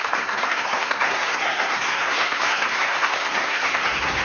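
Steady applause from many people clapping together.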